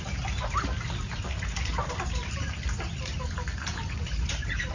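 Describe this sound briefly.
Chickens clucking now and then in a mixed flock of chickens and ducks.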